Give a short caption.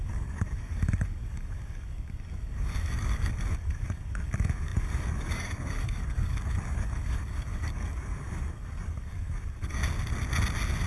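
Airflow rushing over the microphone of a camera on a flying paraglider pilot, buffeting and rising and falling in gusts.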